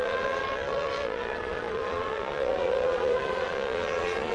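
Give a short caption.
Mini sprint race cars running laps on a dirt oval, their engines a high-pitched whine that rises and falls as they accelerate down the straights and back off for the turns. It swells louder each time the pack passes close.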